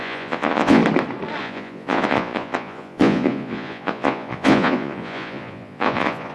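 Aerial fireworks shells bursting overhead, a sharp bang about once a second, with smaller cracks in between.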